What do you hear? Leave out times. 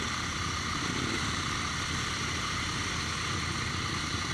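Several antique motorcycle engines running and idling together, with a bike riding off.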